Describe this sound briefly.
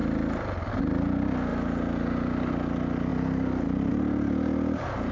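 Suzuki DR650's single-cylinder four-stroke engine pulling hard under load on a dirt hill climb, its revs held high.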